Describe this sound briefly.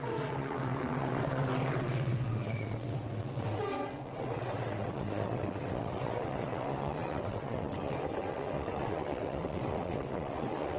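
A WDP-4 diesel locomotive sounds its horn and runs past at speed with a loud low engine note.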